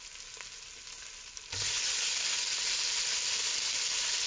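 Onions frying in oil in a stainless steel pot, sizzling softly with a few crackles; about two seconds in, tomato fillets go into the hot pot with a soft thud and the sizzling jumps suddenly to a loud, steady hiss.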